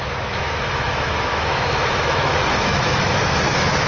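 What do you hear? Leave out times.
A Canadian National diesel freight locomotive grows louder as it approaches.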